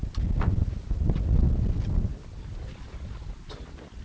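Wind buffeting the microphone in gusts, a heavy low rumble that is strongest between about one and two seconds in, with a few light clicks.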